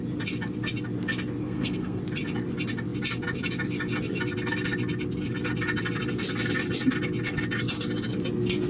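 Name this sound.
drill press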